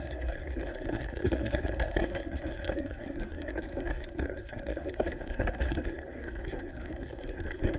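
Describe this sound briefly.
Steady rumble and rattle of a mountain bike riding over a cobbled and gravel track, picked up by a camera carried on the bike, with wind buffeting the microphone. Scattered sharp knocks come from bumps.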